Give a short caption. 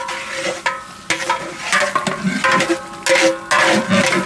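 Long metal ladle stirring thick tomato chutney in a large aluminium cooking pot over a wood fire, scraping the bottom and knocking against the pot's sides again and again.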